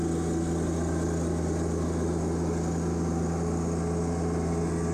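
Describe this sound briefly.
John Deere 1025R compact tractor's three-cylinder diesel engine running at a steady speed, heard up close from the operator's seat.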